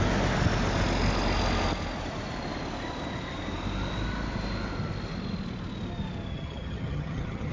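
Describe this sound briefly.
Snowplow trucks and slow traffic on a snow-covered road: truck engines and road noise.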